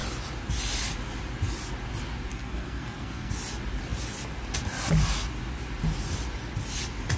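Fingers sweeping dirt, sand and pet hair across a laminate floor: short, soft scratchy swishes that come and go, with a light knock about four and a half seconds in.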